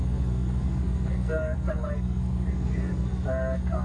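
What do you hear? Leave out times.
Cabin drone of a Dash 8 Q300 turboprop airliner in cruise: the Pratt & Whitney PW123 engines and propellers make a steady, loud, low hum of several level tones.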